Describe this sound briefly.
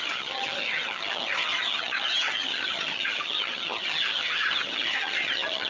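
A large flock of young chickens in a poultry house calling without a break: a dense chorus of many overlapping short, high calls.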